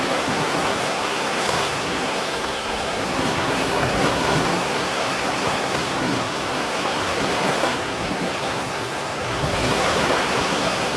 Baltic shore on mid-summer day 2004